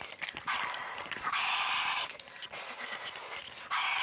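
Close-mic breathy whispering in bursts of about a second each, with no clear pitch.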